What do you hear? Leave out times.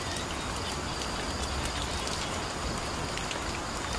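Night forest ambience.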